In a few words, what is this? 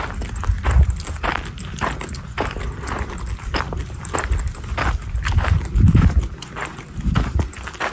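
footsteps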